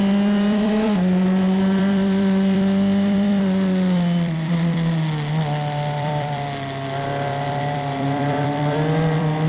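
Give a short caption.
Formula 2000 open-wheel race car's engine at racing speed, heard from on board: revs climb steadily under full throttle.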